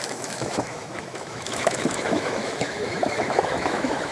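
Sea water splashing and rushing along a boat's hull: an uneven, gurgling wash that grows a little louder after about a second and a half.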